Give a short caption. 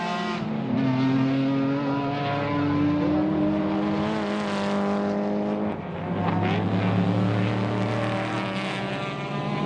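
Race car engine at full throttle.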